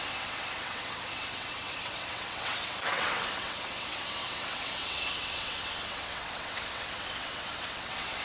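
Gloved hands working soil in a planting hole over a steady outdoor background hiss, with one brief, louder scrape about three seconds in.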